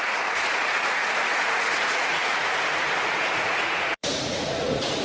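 Steady applause from many hands clapping, including the lined-up players, with one very short silent break about four seconds in.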